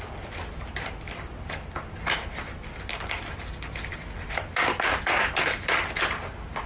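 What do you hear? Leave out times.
A tarot deck being shuffled by hand.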